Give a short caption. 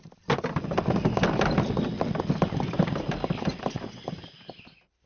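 Horse hooves clip-clopping in a fast, dense run, as of a horse pulling a carriage.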